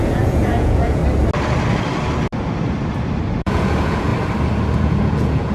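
METRO Blue Line light rail train running through a station: a steady low rumble with a faint thin whine in places. The sound is made of short clips joined by abrupt cuts, about a third of the way in and again a second later.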